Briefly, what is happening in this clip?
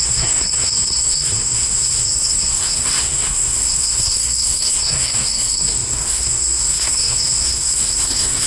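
Insects chirping: a steady high-pitched whine with repeated runs of rapid high chirps, over faint footsteps in grass.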